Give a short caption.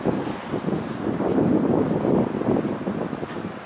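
Wind buffeting the camera microphone in irregular gusts.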